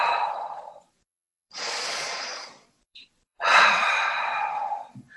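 A woman breathing deliberately in time with an exercise: three audible, breathy breaths about a second long each, the first and last the loudest.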